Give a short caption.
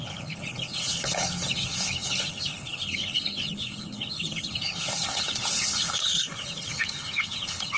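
A group of young chickens, about five weeks old, peeping in a continual chorus of short high chirps.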